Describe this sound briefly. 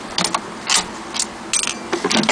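Irregular small clicks and rattles from a key turning in the lock of a Singer 28K sewing machine's wooden case.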